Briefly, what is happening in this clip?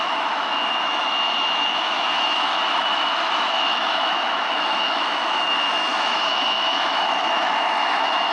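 Embraer E170's GE CF34 turbofan engines running at taxi power: a steady broad rush with a high, constant whine as the jet rolls slowly along the taxiway.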